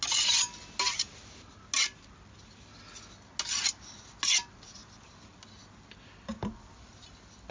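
A utensil scraping and knocking against a clear plastic tub as tile adhesive is scooped into it: a handful of short scrapes and taps spread across a few seconds, the first scrape the longest.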